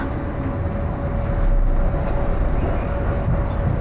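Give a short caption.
Metro train car standing at a station platform: a steady hum with a constant tone over a low rumble.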